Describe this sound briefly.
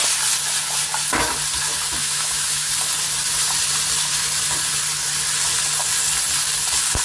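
Sliced onions frying in a wok while being stirred with a spatula.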